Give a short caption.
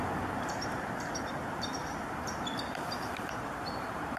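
Bald eagles calling.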